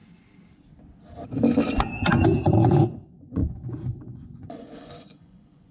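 Metal clinking and knocking as an old kitchen mixer tap and its fittings are handled and lifted out of the worktop. One sharp, ringing metallic clink comes about two seconds in, among several quicker clicks, and a few fainter knocks follow.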